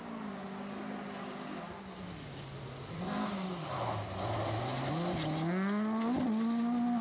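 Rally car engine running at speed. Its pitch dips about four seconds in under a rush of tyre noise, then climbs as the car accelerates hard, with a sharp crack about six seconds in.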